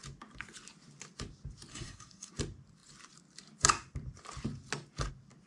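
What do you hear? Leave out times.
Hands kneading and stretching slime, making sticky clicks and pops.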